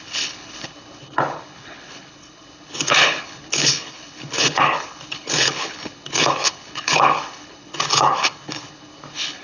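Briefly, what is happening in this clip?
Kitchen knife chopping a brown onion on a wooden chopping board.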